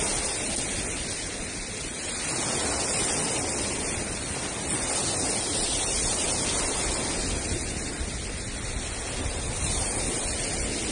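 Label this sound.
sea waves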